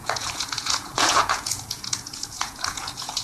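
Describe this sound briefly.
Plastic bubble mailer crinkling and rustling in scattered sharp crackles as hands pull and pick at its sealed top to tear it open.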